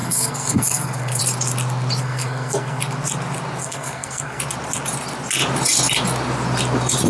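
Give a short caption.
Worm screws of pipe mounting straps being tightened with a hand tool: a run of irregular small clicks and ticks.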